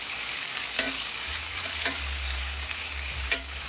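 Sliced beef smoked sausage frying in oil in a cast-iron skillet, a steady sizzle. Three sharp clicks are heard over it, the loudest about three and a half seconds in.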